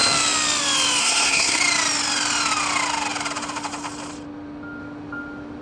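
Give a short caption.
Table saw finishing a bevel cut through a maple footing.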